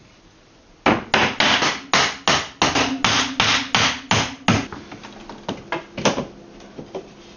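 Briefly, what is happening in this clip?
Hammer striking wooden door casing trim as it is fixed to the door frame: a couple of single knocks.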